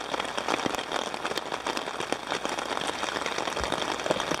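Light rain falling on a Dunlop VS30 tent, heard from inside: a steady hiss dotted with many small drop ticks.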